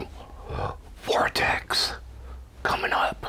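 A man's close-miked whispered speech in three short phrases, with breathy hiss.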